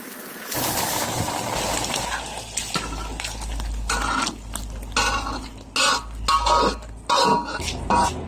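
Boiling wok hissing, then a metal ladle repeatedly clinking and scraping against the wok and a stainless-steel bowl as tofu stew is scooped out, with liquid splashing.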